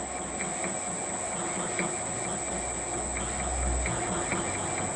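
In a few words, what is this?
lathe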